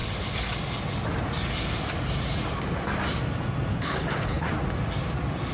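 Heavy salvage machinery running steadily: a low engine drone with mechanical clatter, with two short sharp knocks a little past the middle.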